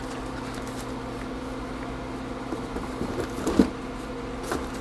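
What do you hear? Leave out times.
Irregular crinkling and clicking of small parts and plastic packaging being handled, in scattered clusters, over the steady hum of a running fume extractor fan.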